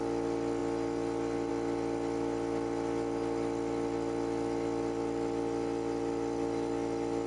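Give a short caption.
High-pressure air compressor running steadily, filling a PCP airgun's air reservoir; a constant mechanical hum with several steady tones that does not change.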